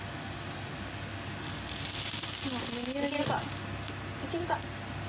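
Beaten egg sizzling in a hot rectangular tamagoyaki pan as the omelette layer cooks, the hiss strongest about one and a half to two and a half seconds in. A short voice sound rises about two and a half seconds in, followed by a single sharp knock.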